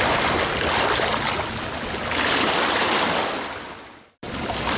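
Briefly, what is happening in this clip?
Waterfall splashing into a pool, a steady rushing of water that swells and ebbs.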